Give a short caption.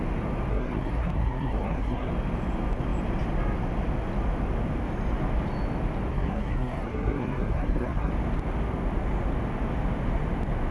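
A steady, even rumble of noise with no distinct events, heaviest in the low end.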